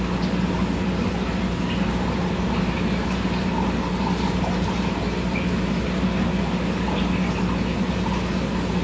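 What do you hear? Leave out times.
Aquarium filtration running: a steady splash and trickle of water with a constant low motor hum.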